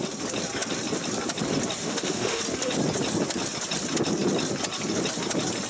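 Large vertical stationary engine running slowly with a regular beat, amid crowd chatter.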